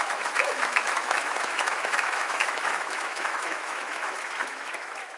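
Audience applauding, a dense patter of many hands clapping that starts abruptly and dies away near the end.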